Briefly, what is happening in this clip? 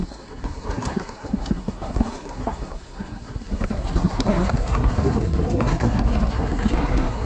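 Mountain bike descending a rough trail: a steady clatter of the chain, frame and tyres knocking over rocks and roots, over a heavy rumble of wind on the microphone.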